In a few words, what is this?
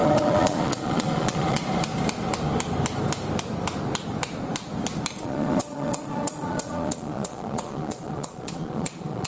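hammer on anvil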